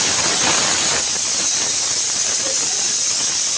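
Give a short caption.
Aluminium pressure cooker whistling: a loud, steady hiss of steam escaping past the weighted valve on the lid. This is one of the whistles counted to time the cooking of the mutton.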